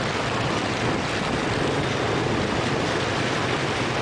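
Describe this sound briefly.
Motor scooter riding through traffic on a wet road: a steady low engine hum under a broad hiss of wind and tyres on the wet surface.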